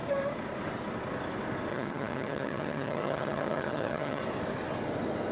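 Semi-truck idling in neutral, with its reefer trailer's refrigeration unit also running, heard as a steady drone through the open cab window.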